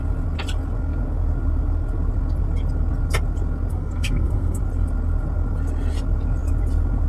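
Steady low background hum, with a few faint clicks and a short breathy sound near the end.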